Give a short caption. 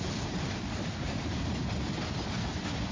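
Long, loaded CSX coke train rolling past, its heavy freight cars clacking steadily over rail joints.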